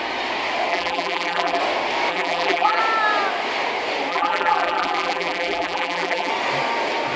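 Arena crowd cheering and screaming steadily, with a couple of high shrieks rising and falling about two and a half and four and a half seconds in.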